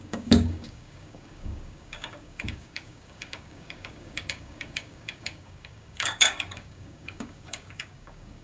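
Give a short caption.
A workshop machine motor running steadily.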